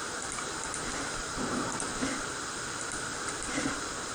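Scattered light clicks of a computer mouse and keyboard, irregular at about one or two a second, over a steady low hiss.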